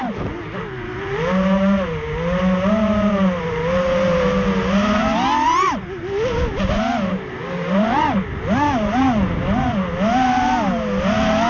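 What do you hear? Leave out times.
Racerstar 2205 2300 kv brushless motors of a GEPRC VX250 FPV racing quadcopter, spinning DAL 5045 three-blade bullnose props, whining with a pitch that wavers constantly with the throttle.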